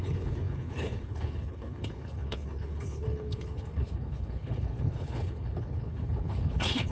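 Cabin noise of a moving passenger minibus: a steady low engine and road rumble, with a few short knocks and rattles and a louder brief rattle about seven seconds in.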